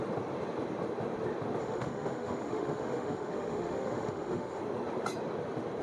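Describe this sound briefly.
Indian Railways passenger train running along the track, a loud steady run of wheel and carriage noise.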